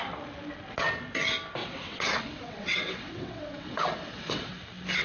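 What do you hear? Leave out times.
Slotted steel spoon scraping and knocking against a black iron kadai while cooked rice is mixed into brinjal masala: about a dozen irregular metallic strokes, some ringing briefly.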